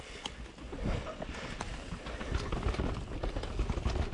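Mountain bike descending a rough dirt trail: tyres rolling over the ground and the bike knocking and rattling irregularly over bumps, over a strong low rumble of wind on the microphone.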